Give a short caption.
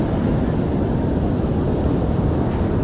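Surf breaking and washing on the shore, a steady rushing noise with wind buffeting the microphone.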